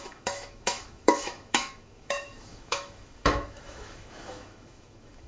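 A spatula tapping repeatedly against a wok and plate as sauce is scraped out, about two sharp knocks a second, each with a short ring. About three and a half seconds in, a heavier clank with a low thud as the wok is set down on the gas burner grate, then it goes quiet.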